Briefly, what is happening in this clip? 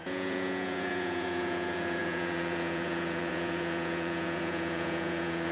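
Rans Coyote ultralight aircraft's engine running steadily in flight, heard from inside the cockpit as a loud, even drone.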